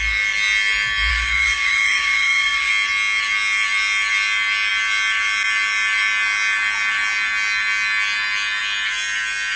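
Electric hair clipper running with a faint, steady buzz during a skin-fade haircut.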